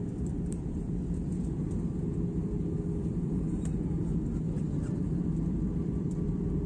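Steady low rumble of an Airbus A320 passenger jet's engines and airflow, heard inside the cabin during descent.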